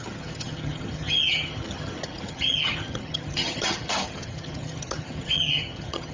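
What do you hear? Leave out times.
Indian mastiff (Bully Kutta) puppy gnawing a dried chew bone: teeth scraping and clicking on the chew.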